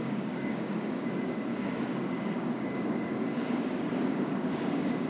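Steady rumble of a subway train running through the station, growing a little louder near the end, with a thin high tone held above it.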